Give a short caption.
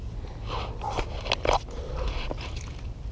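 Crunching and scraping handling noise close to the microphone as the angler shifts about with his rod and reel on the bank, over a low steady rumble.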